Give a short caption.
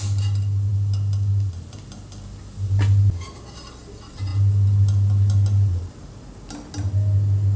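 Onion pakoras sizzling in hot oil in a stainless-steel kadhai, with a slotted steel spoon scraping and clinking against the pan as the fritters are turned and lifted out.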